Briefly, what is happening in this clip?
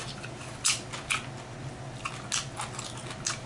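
A person eating stir-fried noodles with a fork: chewing, with scattered sharp clicks and smacks, over a steady low hum.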